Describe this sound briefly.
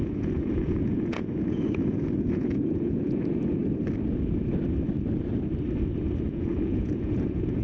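Steady rush of wind over the microphone and tyre rumble from a road bike ridden fast on asphalt, with a few sharp clicks.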